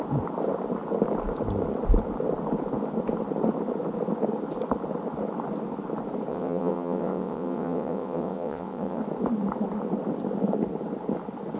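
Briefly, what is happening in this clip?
Muffled underwater ambience heard through a GoPro's waterproof housing.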